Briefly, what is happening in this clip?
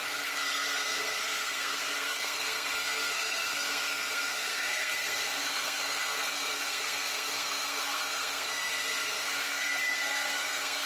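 Handheld hair dryer blowing steadily as wet hair is dried over a round brush.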